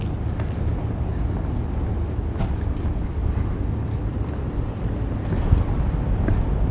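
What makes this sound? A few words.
footsteps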